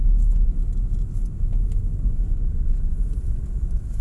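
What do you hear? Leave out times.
Steady low rumble of a vehicle driving along a concrete road, engine and tyre noise heard from inside the vehicle.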